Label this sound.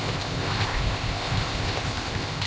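engine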